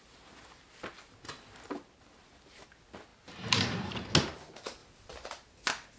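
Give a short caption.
Dresser drawer being slid shut, among scattered light knocks and clicks of clothes and furniture being handled.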